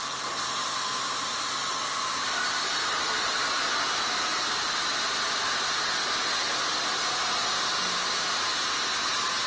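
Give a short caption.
Log band saw mill running and sawing a teak log, a loud steady whine with a low hum underneath.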